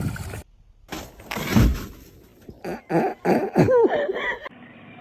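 A heavy thump as a person drops into deep snow, followed by a few short vocal cries that slide up and down in pitch.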